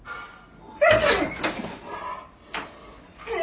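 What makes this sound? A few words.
dog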